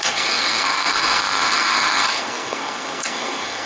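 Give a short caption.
Atari 1050 floppy disk drive powered up with its case open: a click as it switches on.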